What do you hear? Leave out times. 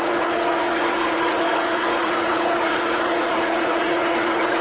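Bombardier Dash 8 Q400 turboprop heard from inside the cabin: a steady drone from the engine and propeller with one strong, unwavering hum over a hiss of airflow.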